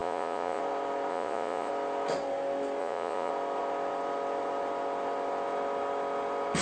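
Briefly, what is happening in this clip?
KOMET Vacuboy chamber vacuum sealer running a packing cycle: its vacuum pump hums steadily.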